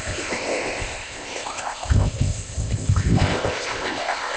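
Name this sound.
waves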